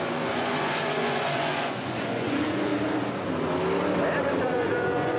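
Engines of several dirt-track sport modified race cars running hard as the pack goes by, their pitch rising and falling as the drivers work the throttle through the turns.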